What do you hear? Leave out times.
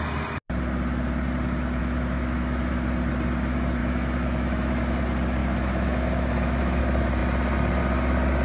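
Small diesel garden tractor's engine running steadily under load, with its rear flail mower spinning and chopping grass and brush.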